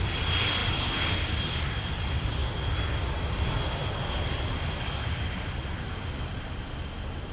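The four turbofan engines of a Kawasaki P-1 maritime patrol aircraft run with a steady rush and a high whine, the sound slowly fading.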